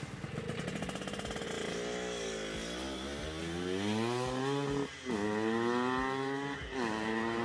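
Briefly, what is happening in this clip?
Yamaha RX-King's 135 cc single-cylinder two-stroke engine, fitted with a stealth silencer baffle, running with a choppy, popping exhaust at low revs.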